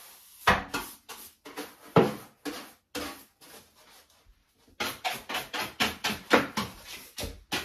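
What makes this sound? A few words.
brush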